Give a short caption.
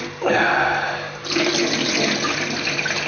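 Kitchen tap water running into a pot of rice being rinsed, with splashing as the cloudy rinse water is poured off into the sink.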